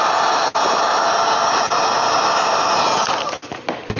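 Handheld Wagner heat gun blowing steadily while warming vinyl wrap at a panel's edge, switched off a little over three seconds in.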